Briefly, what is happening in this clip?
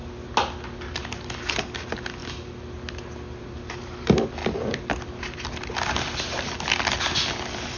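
Plastic packaging and a paper shipping bag being handled and crinkled, with scattered clicks and knocks.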